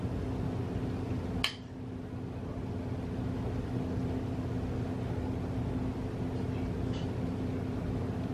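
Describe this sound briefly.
Steady mechanical humming with a constant low tone, which sounds like it's coming from outside.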